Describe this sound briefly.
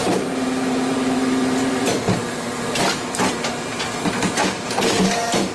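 Injection molding machine running.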